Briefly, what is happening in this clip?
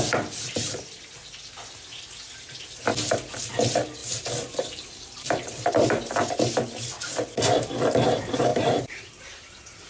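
Stone roller grinding wet spices, garlic and ginger on a shil-nora grinding slab: rough stone-on-stone scraping in bursts of rapid back-and-forth strokes, with pauses between the bursts.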